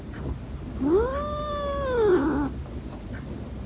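Domestic cat giving one long meow, about a second and a half, that rises in pitch, holds, then falls away.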